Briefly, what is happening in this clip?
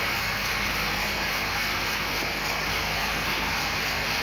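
Large vertical band-saw mill running, its blade cutting lengthwise through a thick timber slab on the carriage, with a loud, steady noise.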